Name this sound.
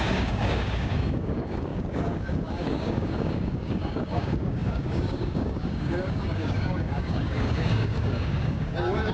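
street traffic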